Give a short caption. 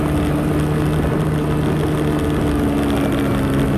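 ATV engine running steadily under the rider while cruising along a dirt trail, with a rough low rumble underneath.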